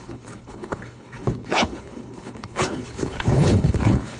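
Hands rummaging in a fabric backpack: cloth rustling and a zipper, with a few sharp knocks, the loudest about one and a half seconds in, and a longer rustle near the end.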